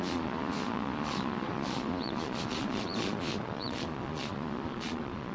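Damp sponge rubbed over a freshly placed concrete curb patch to smooth it: quick, uneven scratchy strokes, roughly three a second. Three brief high chirps come near the middle.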